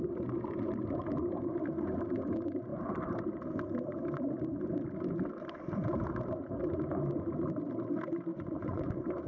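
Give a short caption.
Dense, muffled underwater noise, steady throughout, with scattered faint clicks, picked up by a camera filming beneath the sea surface.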